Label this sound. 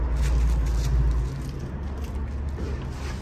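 metal rattling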